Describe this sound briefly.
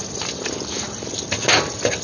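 Rough stone blocks being set down one at a time on a steel frame and gritty ground: irregular sharp knocks and clacks over a background of scraping and shuffling.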